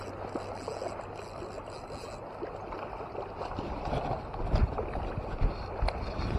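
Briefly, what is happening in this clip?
River water rushing steadily.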